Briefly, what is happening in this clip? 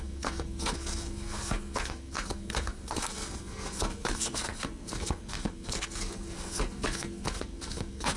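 A tarot deck being shuffled by hand.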